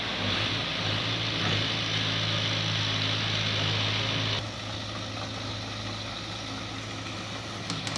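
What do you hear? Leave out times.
Kobelco crawler excavator's diesel engine running steadily as the machine drives on its tracks.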